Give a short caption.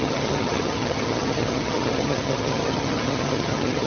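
Small waterfall with water pouring over rock ledges into a pool: steady, loud rushing water.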